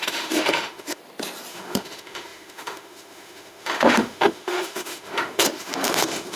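Handling noise as a phone is set up and propped in place: scattered clicks, taps and rubbing, with a cluster of louder knocks about four seconds in and more near the end.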